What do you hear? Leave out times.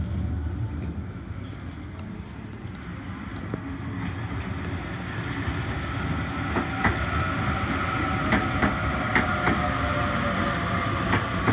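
Sydney Trains Waratah Series 2 double-deck electric train pulling into the platform and slowing. A whine falls in pitch as it brakes, and wheels click over rail joints.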